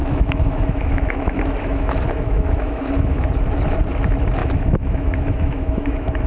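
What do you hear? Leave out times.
Mountain bike rolling along a dirt road: wind buffeting the handlebar microphone and the rumble of knobby tyres on packed dirt and loose stones, with a steady hum and small rattles and ticks from the bike.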